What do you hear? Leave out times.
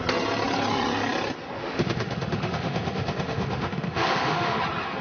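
Heavy gunfire over a steady loud rumbling noise.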